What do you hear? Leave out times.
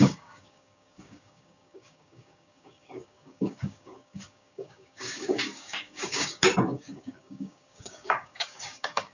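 Scattered clicks, knocks and rattles of equipment being handled while a microphone is plugged in and set up.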